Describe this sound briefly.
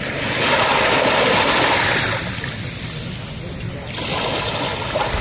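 Small waves washing onto a sand-and-pebble shore.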